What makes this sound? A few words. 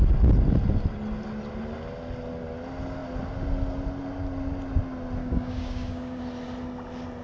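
jet ski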